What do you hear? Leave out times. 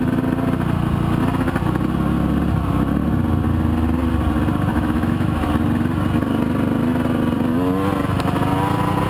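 Motorcycle engine running under way, its pitch rising and falling with the throttle throughout.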